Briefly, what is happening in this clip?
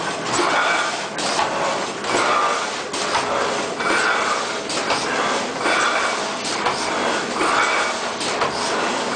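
Vintage Heidelberg Windmill letterpress platen presses running in production.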